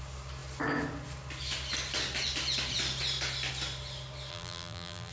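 Palms patting a ball of puri dough flat by hand: a quick run of soft slaps, a few each second, following a single knock about half a second in. A steady low hum runs underneath.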